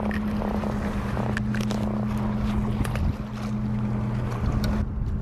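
A boat motor running with a steady low hum, over rough wind and water noise, with a few light clicks.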